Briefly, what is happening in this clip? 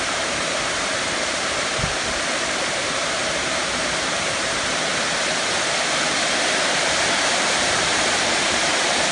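Heavy rain pouring steadily over a city, a dense, even hiss that swells and eases gently.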